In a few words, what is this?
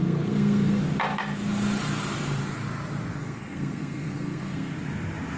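plywood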